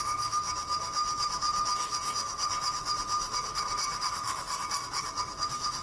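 Rapid back-and-forth rasping of a metal-cutting hand tool on a steel cheese-knife blade clamped in a vise, with a steady high tone under the strokes.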